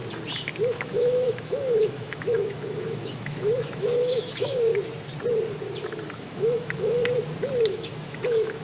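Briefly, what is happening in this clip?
A pigeon or dove cooing.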